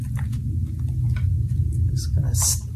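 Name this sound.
paper rubbing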